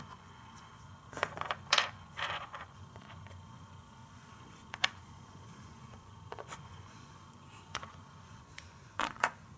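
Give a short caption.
Hard plastic Hot Wheels Road Construction Playtrack pieces and accessories being fitted together and set down: scattered clicks and taps.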